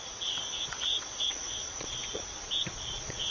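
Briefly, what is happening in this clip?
Night insects calling: a steady high buzz with crickets chirping in short, uneven pulses over it, and a few faint clicks.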